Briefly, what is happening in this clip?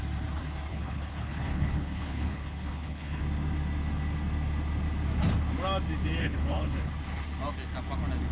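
Auto-rickshaw engine running as it drives, heard from inside the open cabin.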